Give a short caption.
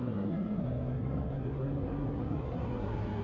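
A motor vehicle's engine running over a steady rush of noise, its pitch climbing and levelling off in steps several times.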